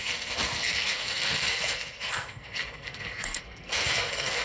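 Aluminium foil crinkling and rustling as it is handled and wrapped around sandwiches, with a short lull about halfway through and a few sharp crackles.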